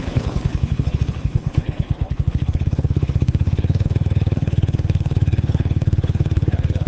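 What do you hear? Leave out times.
Motorbike engine running while the bike is ridden, close to the microphone, a fast even pulse heavy in the low end.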